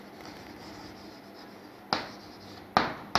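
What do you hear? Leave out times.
Chalk writing on a chalkboard.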